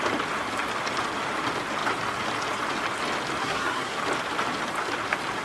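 Steady rain falling, with light scattered drop ticks in a continuous hiss.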